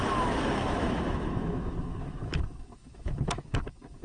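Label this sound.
vacuum cleaner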